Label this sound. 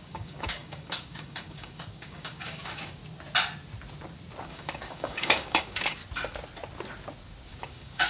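baby toy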